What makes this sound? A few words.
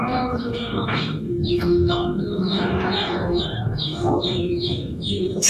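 bird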